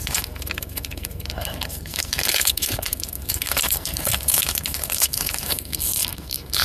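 Foil wrapper of a Pokémon booster pack crinkling and crackling in the fingers as they pick at its sealed top edge, trying to tear it open, with a louder rustle about two seconds in.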